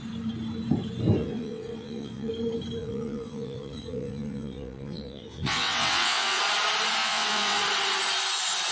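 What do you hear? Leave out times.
Handheld electric circular saw cutting through a plastic drum.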